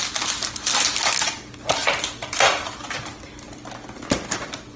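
Rustling and clicking of a cardboard box of protein bars and a bar wrapper being handled, with a sharp tap about two and a half seconds in and a softer knock a little after four seconds.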